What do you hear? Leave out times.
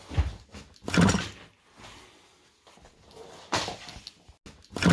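Small motorcycle engine being kick-started, about five kicks, each spinning it over in a short burst of noise that dies away without the engine catching.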